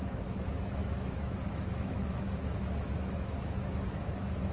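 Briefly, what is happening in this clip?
A steady low machine hum with a hiss of noise over it.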